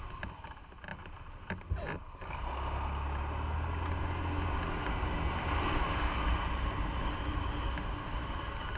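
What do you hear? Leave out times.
Motorcycle engine running while riding, with wind and road noise; its low engine note swells several times as it pulls away and eases off.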